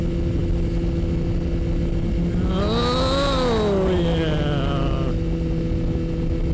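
Kawasaki ZX-14R motorcycle engine running at a steady cruise, with wind rumble on the microphone. About two seconds in, a separate pitched sound rises and falls in pitch over roughly two seconds.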